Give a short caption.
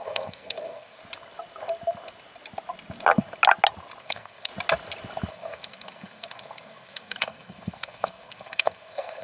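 Water sounds in the sea during spearfishing.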